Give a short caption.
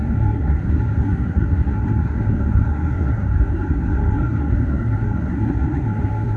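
Airbus A330-200's Rolls-Royce Trent 700 turbofan engines heard from inside the cabin during the climb after takeoff: a steady low roar with several steady whining tones above it.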